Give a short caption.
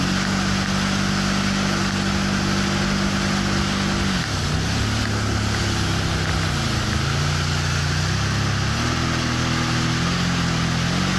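Towing motorboat's engine running at speed over the rush of its churning wake and wind.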